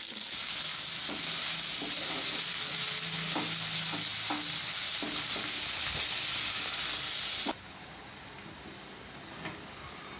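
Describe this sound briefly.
Boneless chicken pieces frying in oil in a nonstick kadai, with a steady sizzle and the scrape and clack of a wooden spatula stirring them.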